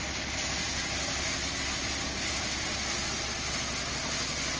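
A portable drum concrete mixer running steadily, its engine chugging at a constant speed.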